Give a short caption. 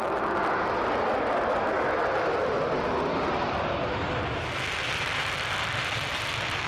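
Eurofighter Typhoon's twin Eurojet EJ200 turbofans at takeoff power: a loud, steady jet roar as the fighter rolls down the runway and lifts off.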